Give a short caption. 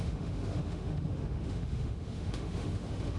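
Heavy-rain driving noise inside a car's cabin: a steady low rumble of tyres on a flooded road under an even hiss of rain on the roof and windshield.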